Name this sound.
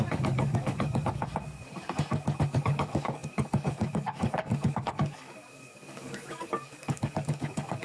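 tapping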